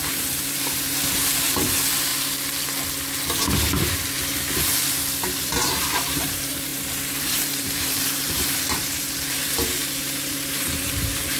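Shrimp sizzling in a little oil in a metal pan as a wire spider skimmer tosses them, its scrapes and taps against the pan coming every second or two.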